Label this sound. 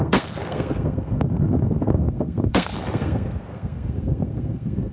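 rifle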